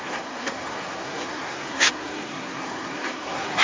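Plastic spreader scraping Bondo body filler across a car's metal quarter panel in short strokes, with two sharper swipes, one about two seconds in and one near the end. A steady low hum runs underneath.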